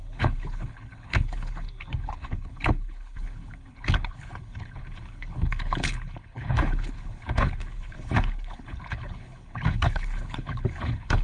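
Choppy water splashing and slapping against the bow of a plastic sit-on-top kayak as it is paddled, the paddle blades dipping in on each stroke. Irregular sharp splashes come about once a second over a steady low rumble.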